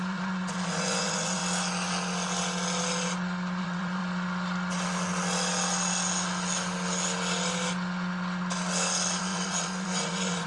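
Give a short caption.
Wood lathe running with a steady hum while a hand-held turning tool cuts a spinning wood blank, a rough shaving hiss that stops briefly several times as the tool comes off the wood.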